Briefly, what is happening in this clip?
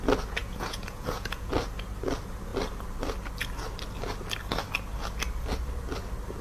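Close-miked eating: a person biting, chewing and crunching food picked up by hand, heard as many small wet clicks and crunches over a low hum.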